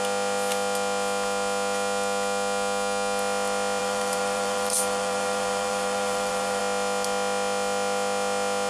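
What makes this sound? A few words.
hum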